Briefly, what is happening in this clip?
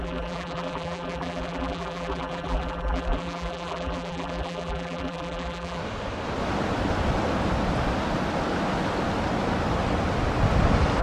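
Wind buffeting the microphone.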